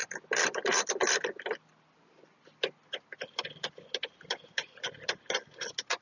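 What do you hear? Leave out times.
Socket ratchet wrench clicking in quick runs, about five bursts with short pauses, as the 11 mm bolts of a car door mirror are unscrewed.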